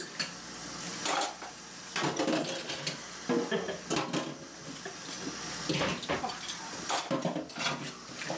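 Dishes and cutlery clanking and clattering against each other and the sink in quick, irregular bursts as they are hand-washed, over the steady hiss of a running kitchen tap.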